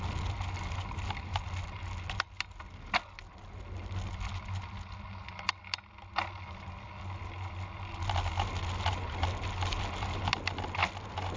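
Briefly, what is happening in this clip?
A cross bike being ridden.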